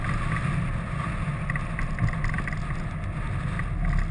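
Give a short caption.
Motorcycle engine running steadily at road speed, mixed with wind and road noise on the mounted camera's microphone.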